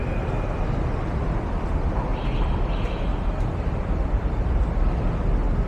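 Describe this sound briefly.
City street traffic noise.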